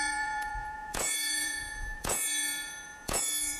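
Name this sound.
pistol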